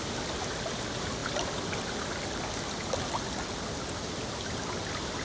Vyzuonos, Lithuania, at river Sventoji
spent hapf a day at river...
Utenos apskritis, Lietuva, 25 October, 14:45